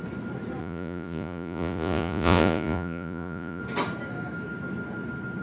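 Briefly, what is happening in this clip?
Citadis Dualis tram-train standing at a station platform.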